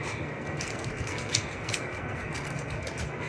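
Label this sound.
handling noise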